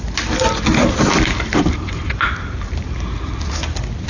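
Gloved hands forcing a greased brake caliper guide pin through a new rubber boot: faint rubbing and squishing of rubber, with a few sharp clicks, busiest about a second in.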